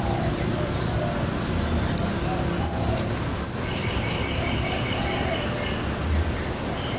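Small birds chirping, with short high calls scattered throughout over steady outdoor background noise. A rapid pulsing trill joins for a couple of seconds midway.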